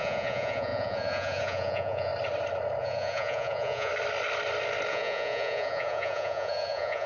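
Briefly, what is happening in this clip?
Radio-controlled Huina model construction machines working gravel: a steady electric motor whine with pebbles scraping and clattering over it, and short high beeps that repeat at intervals.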